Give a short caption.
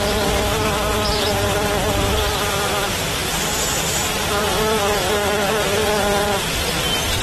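A bee buzzing in flight, faint, its pitch wavering as it moves.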